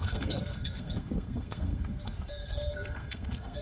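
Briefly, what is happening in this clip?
Bells on a crowding flock of goats and sheep ringing steadily, with bleats and the shuffling of the animals underneath.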